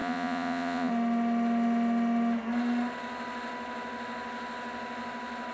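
Stepper motors of a home-built Momus CNC v2.0 router whining as the gantry traverses through a g-code test program at reduced (30%) feed speed, with no cutting. A louder, lower whine changes about two and a half seconds in to a quieter, higher steady tone as the move changes.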